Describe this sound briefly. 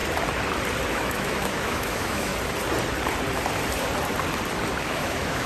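Meat sizzling and bubbling in hot oil at the bottom of a giant plov cauldron (kazan): a steady hiss.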